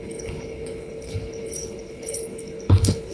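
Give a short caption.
Hands handling and pressing fabric, fur and a light string onto a sweatshirt: a few soft knocks and taps.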